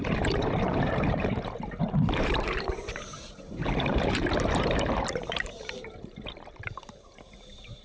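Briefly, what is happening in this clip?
Scuba divers breathing through regulators underwater.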